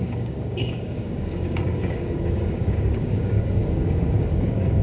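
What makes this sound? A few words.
car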